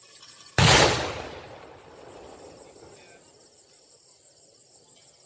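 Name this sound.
fireworks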